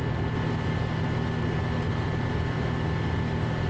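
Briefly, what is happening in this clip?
Airbus A350-900's Rolls-Royce Trent XWB turbofan and airflow heard inside the cabin in flight: a steady low drone with several high, steady whining tones over it.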